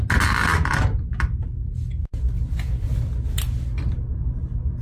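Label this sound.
cordless drill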